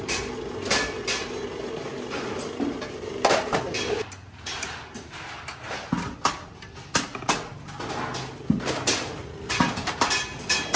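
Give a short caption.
Thin galvanized sheet-metal bucket bodies clanking and rattling as they are handled and set down, with many irregular sharp knocks.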